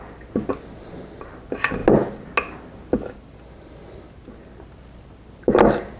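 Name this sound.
spoon and bowl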